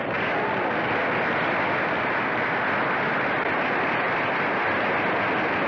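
Steady, even rushing hiss on an old newsreel soundtrack, with no separate clicks or voices.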